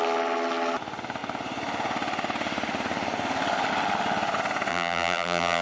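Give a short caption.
TUSAŞ T-70 firefighting helicopter, a twin-turboshaft Black Hawk derivative, flying with its main rotor and turbines running in a steady, loud wash.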